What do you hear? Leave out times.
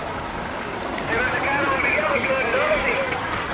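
Street ambience with a slow-moving car running.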